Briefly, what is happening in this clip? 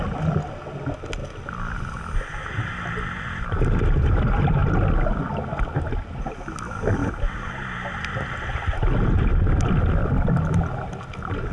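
Scuba diver breathing through a regulator underwater.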